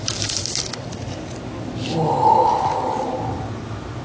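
A quick run of crackling, tearing clicks as a large Russell avocado's two halves are twisted apart and the flesh pulls away from the pit. About two seconds in, a steady hummed tone lasts for a second and a half.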